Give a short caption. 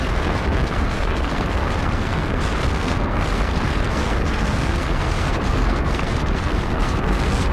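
Wind buffeting a microphone on a motorcycle moving at speed: a steady, loud rumble with constant fluttering gusts.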